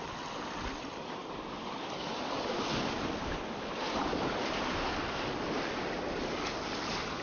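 Rushing whitewater of a small river rapid as a loaded sea kayak runs through it, with water splashing around the hull and wind buffeting the microphone.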